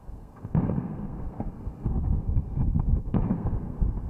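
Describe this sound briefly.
Aerial firework shells bursting.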